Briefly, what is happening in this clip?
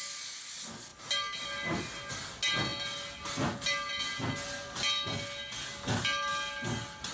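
Baldwin steam locomotive venting a loud, steady hiss of steam.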